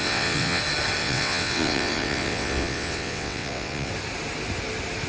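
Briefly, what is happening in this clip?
AOKE DCZ70 CNC flatbed cutter running while cutting a sheet of ejection rubber.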